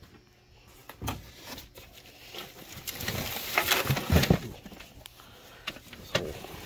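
Plastic wrap crinkling and goods being rummaged in a cardboard box, with scattered knocks and clicks; the rustling is loudest from about two and a half to four and a half seconds in.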